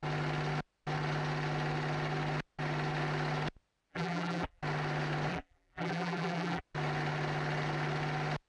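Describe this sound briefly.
Steady mechanical whirr and hum of a film projector running, with a strong low drone.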